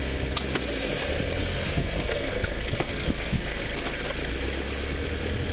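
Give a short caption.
A Frontera 4x4's engine running as it drives over a rough off-road track, its pitch stepping up and down with the throttle.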